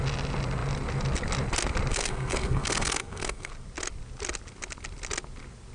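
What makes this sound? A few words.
vehicle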